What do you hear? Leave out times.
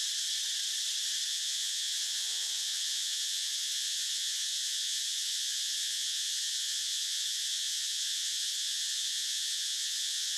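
Steady, loud chorus of insects: an unbroken high-pitched drone.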